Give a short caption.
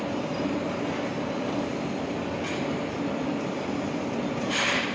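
A steady mechanical drone with a low hum, broken by a few brief clicks of small metal parts being handled.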